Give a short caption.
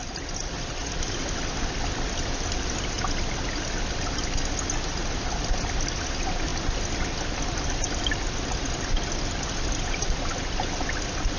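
Steady rushing noise with a faint steady hum through it, picked up by a trail camera's microphone.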